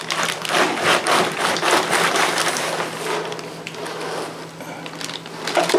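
Plastic wrapping and cardboard packing rustling and crinkling as the boxed bandsaw is handled, fading about halfway through, then a single sharp knock about five and a half seconds in.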